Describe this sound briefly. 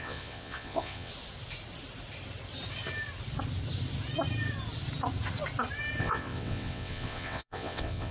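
Chickens clucking.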